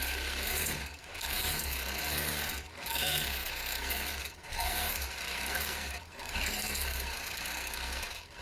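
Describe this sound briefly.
Longarm quilting machine stitching freehand, a faint running rattle over a steady low motor hum.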